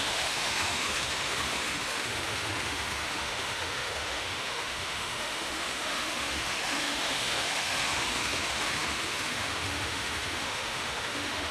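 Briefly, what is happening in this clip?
American Flyer Santa Fe A-B-A diesel toy train with two worm-drive motors running around the layout.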